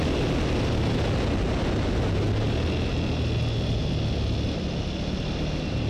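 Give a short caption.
Motorcycle engine heard through a helmet-mounted camera, mixed with wind rush on the microphone.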